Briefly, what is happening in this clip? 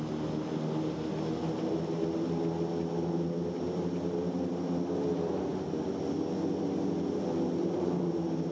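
Saab 2000 turboprop airliner's Allison AE 2100 engines and six-bladed propellers running, heard from inside the cabin as a loud, steady, multi-tone propeller drone with a faint high turbine whine.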